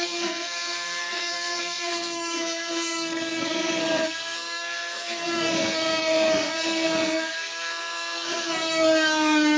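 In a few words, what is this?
power tool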